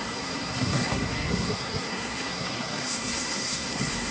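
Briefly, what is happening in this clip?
A low steady rumble with faint voices in the background.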